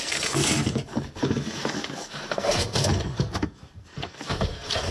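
Rummaging through a storage container: items clattering, knocking and scraping as they are shifted about in irregular bursts.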